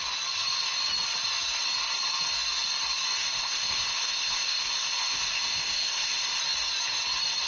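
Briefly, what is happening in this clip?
Varia VS3 electric burr coffee grinder running as it grinds a 20 g dose of coffee beans at a coarse pour-over setting. A steady high motor whine sits over a crackly grinding noise.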